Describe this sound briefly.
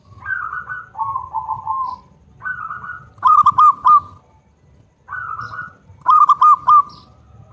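Zebra dove (perkutut) singing in full, loud voice: phrases of short cooing notes, the loudest of them rolling trills, with two short pauses between phrases.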